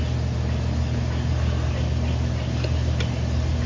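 Room tone with a steady low hum, and a couple of faint small clicks about three seconds in.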